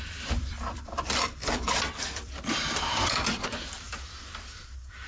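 Unbolted dashboard of a Datsun 521 pickup being tugged and lifted by hand: scattered creaks, knocks and rubbing as it shifts against whatever still holds it in.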